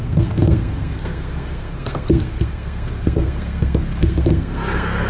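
Scattered computer keyboard clicks, a handful of separate keystrokes rather than continuous typing, over a low steady hum. A faint rubbing hiss starts about four and a half seconds in.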